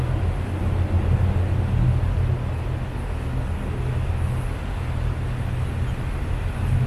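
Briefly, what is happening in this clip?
River sightseeing boat's engine running at cruising speed, a steady low rumble heard from on board with an even hiss of water and air over it.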